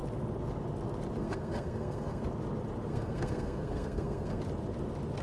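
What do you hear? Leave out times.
Jeep driving on a gravel dirt road: steady engine and tyre noise with a few light knocks.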